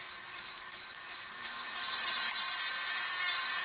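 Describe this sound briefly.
Electric podiatry nail drill with a smoothing bur running against a toenail, filing cut nail edges smooth.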